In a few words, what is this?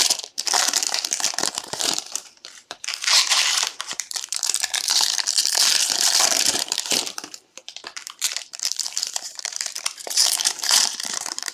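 foil wrapper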